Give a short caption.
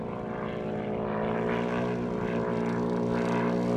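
Phantom ultralight's engine and propeller running steadily as the aircraft lands and rolls along the ground.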